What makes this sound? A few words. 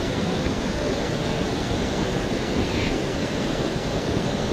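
waterfall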